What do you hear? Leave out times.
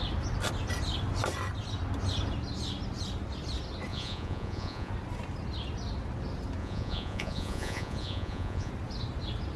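Kitchen knife chopping an onion on a wooden cutting board.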